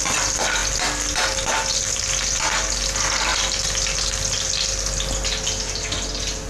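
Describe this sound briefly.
Chopped garlic frying in oil in an aluminium wok, sizzling and crackling while a spatula stirs it round the pan.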